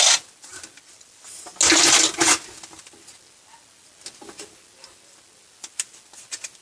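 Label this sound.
electric motor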